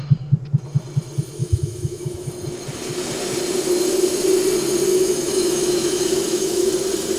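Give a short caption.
Electroacoustic soundtrack built from train sounds.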